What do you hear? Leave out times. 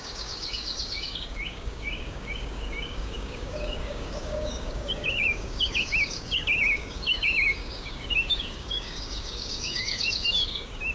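Small songbirds singing: runs of quick chirps and short downward-sweeping notes.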